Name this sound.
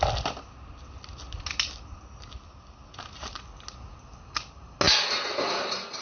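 gunshot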